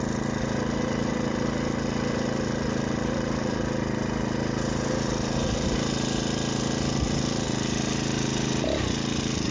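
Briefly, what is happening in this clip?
Small 49cc four-stroke single-cylinder engine of a motorized bicycle running steadily at one unchanging pitch.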